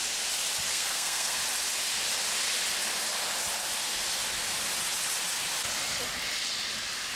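Heavy rain pouring down on a wet road, a loud steady hiss.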